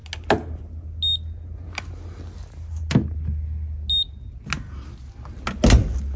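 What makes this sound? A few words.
paint gauge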